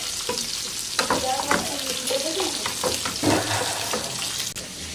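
A spatula stirring a chickpea and potato mixture in a non-stick pan, with scattered scrapes and clicks, over the steady sizzle of nuggets deep-frying in hot oil in a neighbouring pan.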